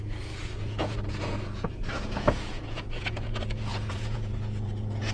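Pages of a book being leafed through: soft paper rustles and light handling noises. A steady low hum runs underneath and stops near the end.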